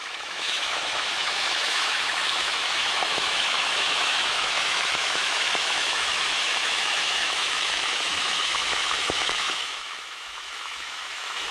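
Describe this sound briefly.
Food frying in hot fat in a plough-disc pan (disco) over a ground fire.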